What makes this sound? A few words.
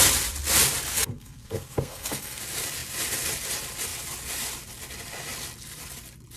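plastic bag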